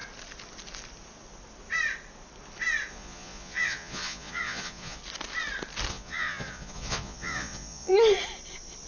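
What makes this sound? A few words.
marmoset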